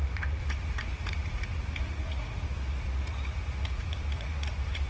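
Outdoor background noise: a steady low rumble with scattered light ticks and clicks at irregular times, over a faint steady high tone.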